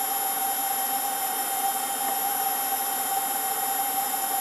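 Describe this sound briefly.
Steady faint whine and hiss of room tone.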